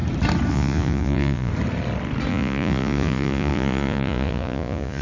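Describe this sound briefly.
A procession of motorcycles riding past one after another, their engines running.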